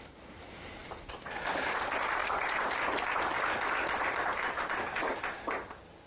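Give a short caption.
Audience applauding.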